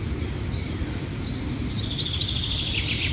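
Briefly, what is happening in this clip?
Woodland birdsong.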